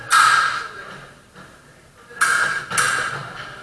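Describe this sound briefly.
Fencing sabres striking against each other.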